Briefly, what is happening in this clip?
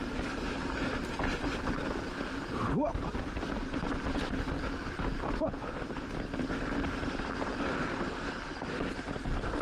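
Mountain bike rolling fast down a dirt singletrack: steady wind rush on the microphone mixed with tyre noise on dirt and the rattle of the bike, broken by a few sharp knocks over bumps.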